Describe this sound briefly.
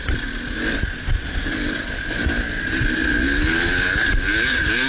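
KTM 300 two-stroke enduro motorcycle engine revving up and down while being ridden over a rough dirt trail, with the bike clattering over bumps and wind buffeting the microphone.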